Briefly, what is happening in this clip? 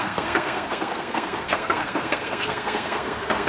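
Freight train's covered hopper cars rolling past close by, a steady rumble with the wheels clicking over rail joints again and again.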